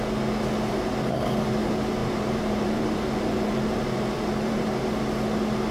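Steady room hum from running equipment or ventilation: a constant low tone over an even hiss, with no speech.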